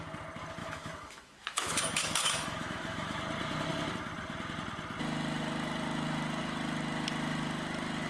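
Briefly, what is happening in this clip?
Yamaha ET900 portable generator being pull-started: a couple of sharp yanks on the recoil starter.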